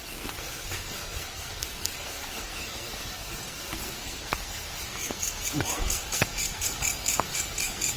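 Night insects, crickets among them, chirping in steady rapid pulses, with a second, higher pulsing chirp joining about halfway through. Underneath is a low rush of flowing river water, and a few sharp snaps and rustles of footsteps on a forest path.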